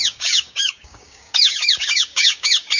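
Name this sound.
parakeet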